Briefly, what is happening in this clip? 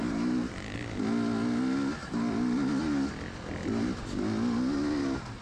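Husqvarna TE 250i enduro motorcycle's single-cylinder engine under way on a trail, its pitch rising and falling over and over as the throttle is opened and shut, with short drops in loudness between pulls.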